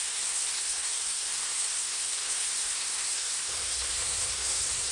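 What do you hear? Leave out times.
Smashed ground-beef patties sizzling on a hot flat-top griddle, a steady frying hiss.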